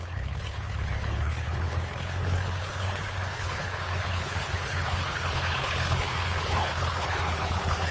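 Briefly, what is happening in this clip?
Old tractor's diesel engine running steadily under load while pulling a disc harrow through the soil.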